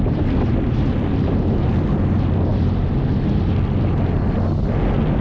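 Outrigger boat's (bangka's) engine running steadily under way, a constant low drone, with wind noise on the microphone.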